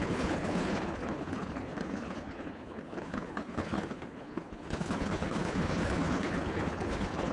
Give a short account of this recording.
Fireworks ricocheting off of the concrete walls of the Federal Court House. Recorded with a Marantz PMD661 and a pair of DPA 4060s